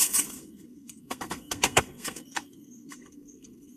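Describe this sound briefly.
Scattered knocks, clicks and scrapes at irregular times.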